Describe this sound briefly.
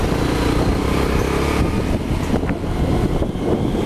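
Motorcycle running as it rides along, with wind rushing over the microphone.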